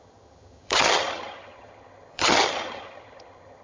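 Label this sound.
pistol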